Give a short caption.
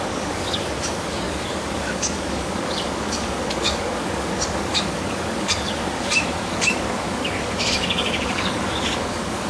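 Birds chirping: many short, scattered calls over a steady background hiss.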